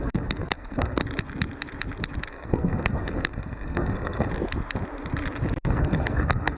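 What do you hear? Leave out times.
Mountain bike ridden over rough ground: continuous tyre and trail noise with a dense run of sharp rattling clicks, and wind buffeting the microphone.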